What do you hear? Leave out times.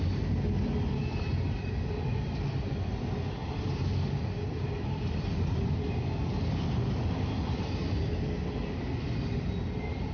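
Norfolk Southern intermodal freight cars rolling past close by.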